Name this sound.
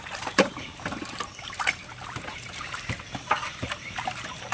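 water splashing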